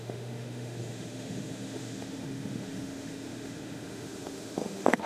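A steady engine or motor hum holding one low tone, then a few loud, sharp knocks just before the end.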